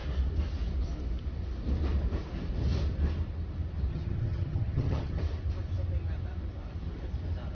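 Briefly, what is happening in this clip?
Inside an NJ Transit Multilevel passenger coach running at speed: a steady deep rumble of wheels on rail, with short surges of louder rattling noise coming and going through the first two-thirds.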